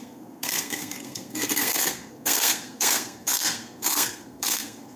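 Homemade mayonnaise being mixed by hand in its container, with a knock or rattle about twice a second.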